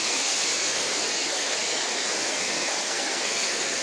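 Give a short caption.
Tirathgarh waterfall pouring down stepped rock ledges into churning white water: a steady rush of falling water.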